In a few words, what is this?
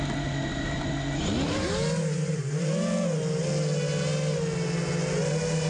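quadcopter drone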